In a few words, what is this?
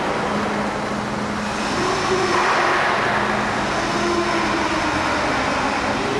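machinery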